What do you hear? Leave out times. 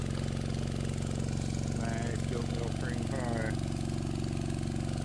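Small gasoline engine driving a gold dredge's water pump, running steadily at one constant speed, with water rushing through the sluice.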